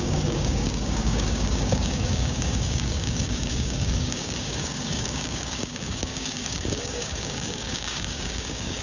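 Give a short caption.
Shielded metal arc (stick) welding arc crackling steadily as a lengthened electrode runs a bead along a steel plate.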